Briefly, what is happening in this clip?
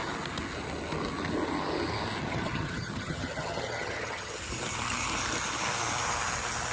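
00 gauge model locomotive running along its track: a steady rushing of wheels on rail.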